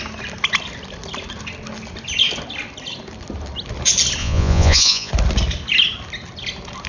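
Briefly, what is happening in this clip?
A flock of budgerigars chirping and chattering with many short high chirps while they feed.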